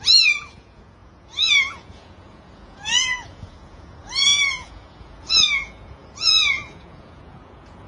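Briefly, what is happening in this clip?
A kitten mewing over and over.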